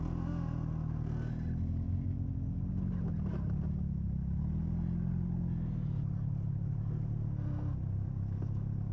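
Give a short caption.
Rock-crawler buggy engine running at low revs close by, its pitch rising and falling as it crawls.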